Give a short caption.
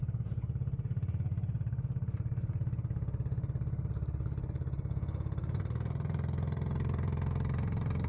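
Outrigger fishing boat's engine running steadily, heard on board.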